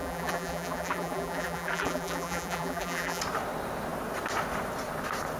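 Pages of a paper instruction booklet being turned and handled: short, scattered paper rustles and flicks, a small cluster about one and a half seconds in, over a faint steady hiss.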